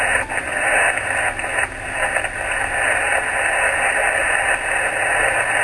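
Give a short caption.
Speaker of a Yaesu HF transceiver on LSB putting out loud, steady hiss and crackle across the 80 m and 40 m bands, with the S-meter at S9 and above. This is radio interference that drowns out all signals and makes HF operation impossible.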